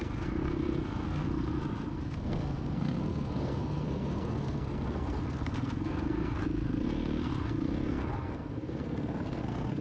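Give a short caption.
Dirt bike engine running at low, changing revs while climbing over rough rock, heard close up from the bike itself, with scattered knocks and rattles.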